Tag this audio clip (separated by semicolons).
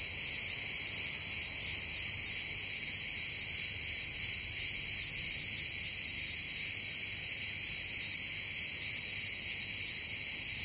summer; urban; cricket; Heavy; rural; chirping; nature